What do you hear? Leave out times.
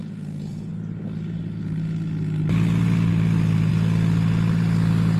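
John Deere tractor's diesel engine running steadily under load while it works the field.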